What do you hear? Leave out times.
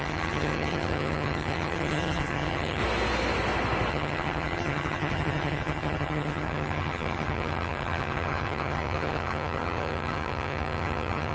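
Steady engine rumble and road noise of a moving vehicle heard from on board.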